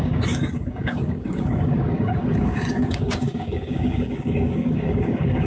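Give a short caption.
Magnetic stir plate spinning at high speed under a 6061 aluminium heating block, a steady low rumbling hum; the spinning magnet induces eddy currents that push the block up off the plate.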